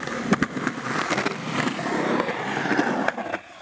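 Skateboard wheels rolling on a concrete ramp and bowl, with a few sharp clicks and knocks early on. The rolling drops away briefly near the end.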